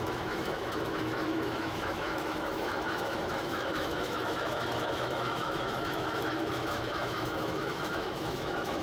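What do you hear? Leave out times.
Tinplate model trains running steadily on metal three-rail track.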